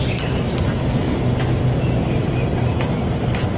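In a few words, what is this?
bird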